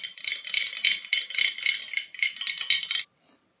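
A metal utensil rapidly beating egg white and milk in a glass dish, a fast run of clinks and scrapes against the glass that stops suddenly about three seconds in.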